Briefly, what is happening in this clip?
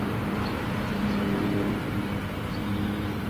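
A steady low mechanical hum, several steady tones over a faint even rumble.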